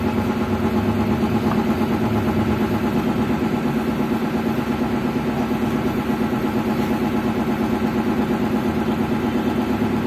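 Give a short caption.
Steady motor hum with a constant low drone that does not change, as from a running machine.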